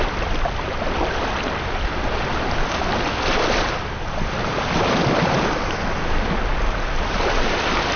North Avenue Beach, Chicago - North Avenue Beach, waves